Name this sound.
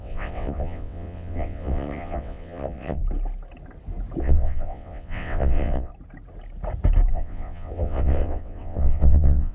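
kayak paddle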